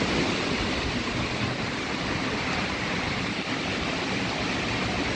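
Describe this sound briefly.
Storm wind gusting hard through large trees.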